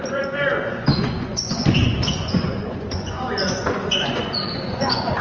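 A basketball being dribbled on a hardwood gym floor, with sneakers squeaking in short high chirps and indistinct voices calling out in the echoing gym.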